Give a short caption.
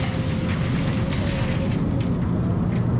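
Hidromek hydraulic excavator working, heard from the cab: the engine runs steadily under load with a wavering hydraulic whine as the boom and bucket swing and dig.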